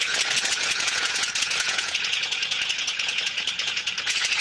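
Plastic protein shaker bottle shaken hard, a fast, even rattle that keeps on without a break.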